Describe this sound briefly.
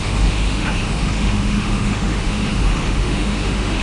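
Flock of Giriraja chickens clucking and cheeping together, many short overlapping high calls, over a steady low rumble.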